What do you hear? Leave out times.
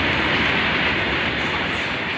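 Freight train of tarpaulin-covered wagons passing close by along the track, loud.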